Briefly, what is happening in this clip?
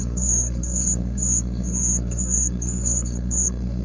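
Red-breasted nuthatch nestlings shuffling and scratching inside the nest cavity, a run of small clicks and scrapes.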